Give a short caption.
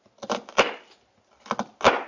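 Large kitchen knife slicing and chopping a peeled onion on a wooden cutting board.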